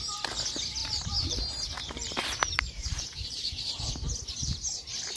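Many small birds chirping rapidly and continuously in a dense chorus, over a low rumble of microphone handling noise, with a few sharp clicks about two and a half seconds in.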